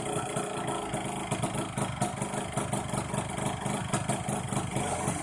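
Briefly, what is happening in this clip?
Yamaha F1ZR's single-cylinder two-stroke engine idling steadily, heard up close beside the cylinder.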